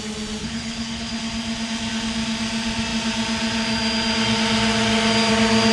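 Triple-motor radio-controlled model hovercraft running across grass: a steady, pitched propeller drone that grows louder as it comes closer, with a small shift in pitch about half a second in.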